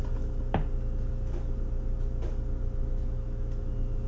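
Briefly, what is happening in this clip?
A steady low background hum.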